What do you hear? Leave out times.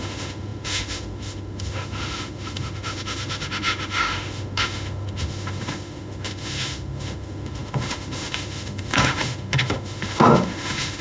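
Tap water running into a stainless steel sink as pumpkin leaves are rinsed in a mesh colander.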